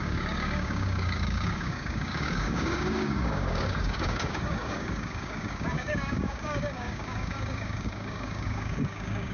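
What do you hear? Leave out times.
Small cargo truck's engine running under load and revved up and back down several times.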